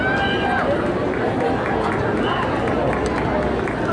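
Stadium crowd noise: many voices talking and calling out from the stands, with scattered sharp claps, before the marching band begins to play.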